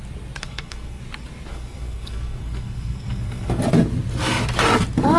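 Steady low hum with a few faint clicks. About three and a half seconds in come loud bursts of rustling and knocking, with a short wavering pitched sound near the end.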